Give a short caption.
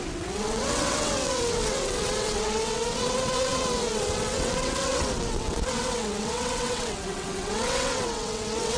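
FPV miniquad's brushless motors and propellers whining, the pitch constantly rising and falling with the throttle, with steady airflow hiss.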